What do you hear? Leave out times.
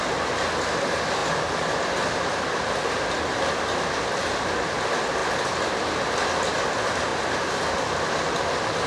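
A loud, steady rushing noise with faint steady tones running through it.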